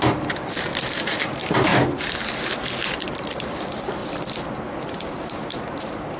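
Plastic packaging pouch being opened and handled: crinkling and tearing, with one louder rip about two seconds in, then only a few small crinkles and ticks.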